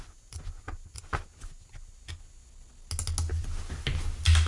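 Scattered light clicks of a computer mouse and keyboard, several in the first three seconds, while a box is drawn in KiCad schematic software. A louder stretch of noise follows near the end, with a sharper sound just before it ends.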